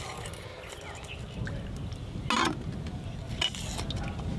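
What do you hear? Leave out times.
Stainless steel tumblers lifted out of a steamer pot and set down on a stainless steel plate.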